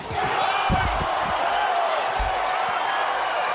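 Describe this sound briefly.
Live basketball game sound in an arena: steady crowd noise with indistinct voices, short squeaks and a basketball bouncing on the hardwood court a few times.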